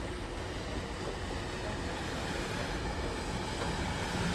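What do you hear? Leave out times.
Ex-South African Railways Garratt narrow-gauge steam locomotive moving slowly, a steady hiss of steam mixed with heavy rain and no distinct exhaust beats, growing louder as it draws near.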